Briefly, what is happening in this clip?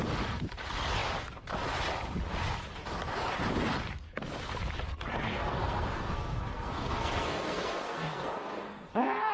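Wind buffeting the action camera's microphone and skis running fast over snow, a steady rush with frequent brief dips.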